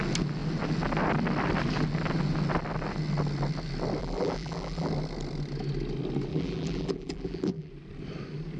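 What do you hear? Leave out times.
Mountain bike riding along a dirt trail.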